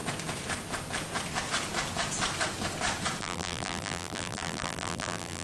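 Paintbrush working against a stretched canvas in quick, even strokes, about four or five a second, stopping about five seconds in.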